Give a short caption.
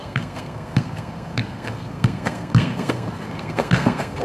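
A size-one football being juggled with the feet.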